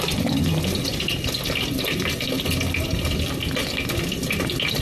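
Milkfish frying in hot oil: a steady sizzle with scattered small pops and crackles.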